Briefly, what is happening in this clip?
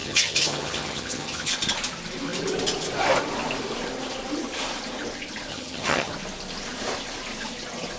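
A caver's metal rope gear clinking and knocking irregularly as they move on the rope through a rock shaft. Underneath runs a steady rushing hiss like running water.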